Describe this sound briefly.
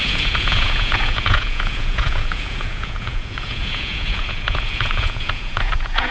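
Santa Cruz Nomad full-suspension mountain bike descending rough dirt singletrack at speed: wind rumble on the helmet-mounted camera's microphone, with tyres on loose dirt and a steady clatter of knocks and rattles as the bike hits bumps.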